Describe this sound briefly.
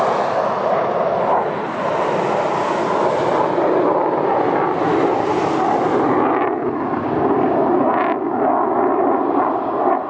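Lockheed Martin F-22 Raptor in a display pass with its twin Pratt & Whitney F119 engines in afterburner.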